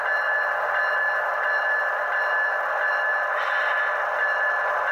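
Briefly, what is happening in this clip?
HO-scale ET44AC model diesel locomotives running past on track: a steady, tinny drone holding several tones.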